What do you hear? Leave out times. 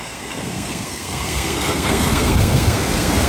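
A car ploughing through deep floodwater at a ford.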